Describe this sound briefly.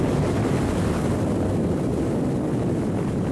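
Boat motor running steadily under way, mixed with wind buffeting the microphone and water against the hull.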